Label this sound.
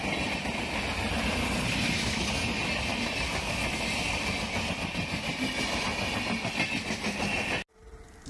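train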